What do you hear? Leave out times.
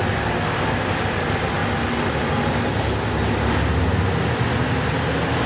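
JR Shikoku 2700 series diesel railcar's engines running steadily as the train moves past along the platform.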